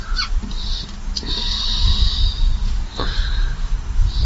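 A person breathing slowly close to the microphone, a few long breaths, over a low rumble of handling noise.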